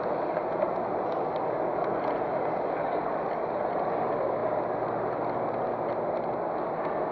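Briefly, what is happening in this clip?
Large-scale model train rolling along its track, heard from on board: a steady rolling rumble from the wheels with faint scattered ticks.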